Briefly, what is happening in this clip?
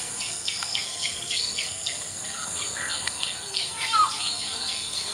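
Mixed calls and songs of several wild bird species at once: short repeated notes and chirps throughout.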